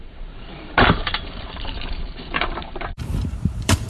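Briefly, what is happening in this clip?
Stunt scooter knocking and clattering on pavement: several sharp knocks of its deck and small wheels hitting concrete and asphalt.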